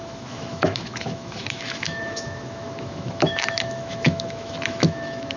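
Kitchen knife slicing a stick of butter into pats on a plastic cutting board, the blade hitting the board in sharp, irregular clicks, about nine of them.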